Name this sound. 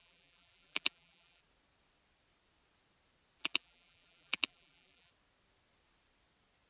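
computer mouse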